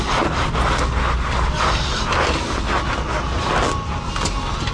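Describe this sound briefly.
Soapy scrubber rubbing over the wire mesh of a chicken cage in irregular scrubbing strokes, with a steady low rumble underneath.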